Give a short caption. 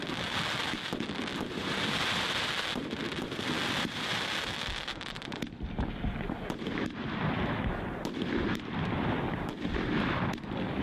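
Fireworks display firing without pause.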